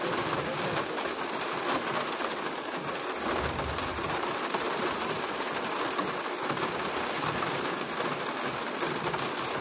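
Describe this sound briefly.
Steady rain falling, with many close drops ticking through an even hiss.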